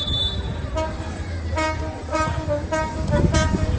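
A horn tooting in short blasts, about five of them from about a second in, each at the same pitch, over a steady low rumble.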